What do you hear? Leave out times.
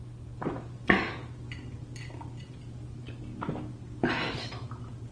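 A woman drinking from a glass: a few soft swallows and breaths between sips, with a few small clicks, over a steady low room hum.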